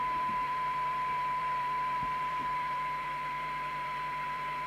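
Midland 77-805 CB radio's speaker putting out a steady, unwavering test tone over a light hiss: the recovered audio of the signal generator's tone-modulated S9 (100 microvolt) test signal. The tone gets slightly quieter about halfway through.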